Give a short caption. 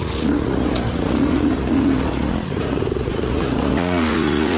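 Dirt bike engines running while being ridden, the revs rising and falling with the throttle.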